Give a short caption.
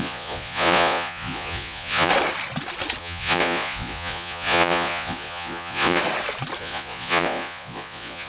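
A bucket bailing muddy water out of a shallow ditch.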